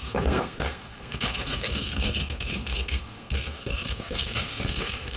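Plastic digging tools scraping and scratching at a plaster block, in quick irregular strokes, with one sharp knock about half a second in.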